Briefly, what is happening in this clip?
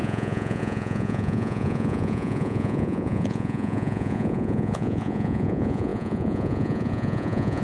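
A ride-on lawn mower's small engine running steadily and loud.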